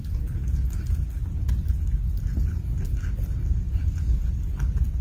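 A woodchuck (groundhog) chewing food held in its paws: faint, irregular little crunches and lip-smacking clicks.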